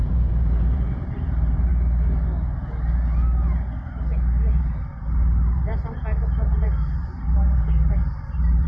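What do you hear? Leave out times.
Passenger ferry's engines running steadily inside the cabin.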